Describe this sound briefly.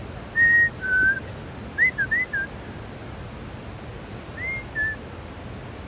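A person whistling a few short, clear notes: two held notes.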